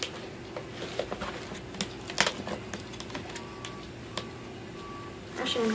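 Scissors cutting paper: a scattered series of sharp snips and small paper rustles.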